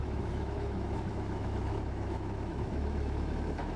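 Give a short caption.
Bobcat A300 skid-steer loader's diesel engine running as its pallet forks lift and carry two heavy logs, the engine note rising and falling with the load.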